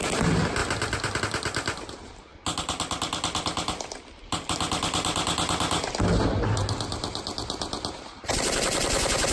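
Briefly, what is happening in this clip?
Machine guns firing long bursts of automatic fire on a night infiltration course.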